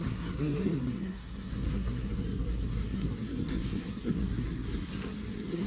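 Motorboat under way at speed: a steady rush of wind on the microphone and water churning past the hull, with the engine running underneath.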